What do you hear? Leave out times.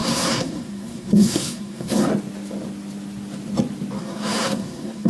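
A knife blade scoring and cutting a small sheet of sandpaper: about five short scratchy strokes, with a few light ticks between them.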